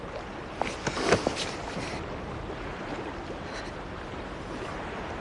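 Steady wash of lapping water, with a few sharper, louder strokes about a second in.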